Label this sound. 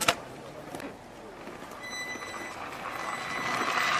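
skis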